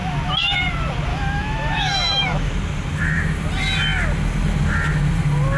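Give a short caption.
Nursing kittens mewing.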